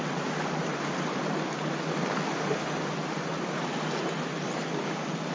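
Steady wash of small sea waves lapping, with a faint click about two and a half seconds in.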